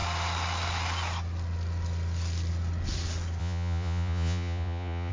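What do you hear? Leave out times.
Worx 40-volt cordless chainsaw cutting into a poplar trunk.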